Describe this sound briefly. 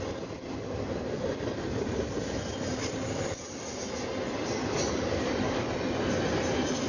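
Double-stack intermodal freight train rolling past: the steady rumble and rattle of the well cars' wheels on the rail, with brief high wheel squeals.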